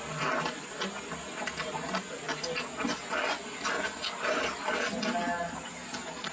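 A person slurping up luosifen rice noodles and chewing, with wet mouth smacks and clicks in irregular bursts.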